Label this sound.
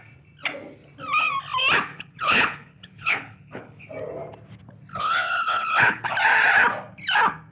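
chicken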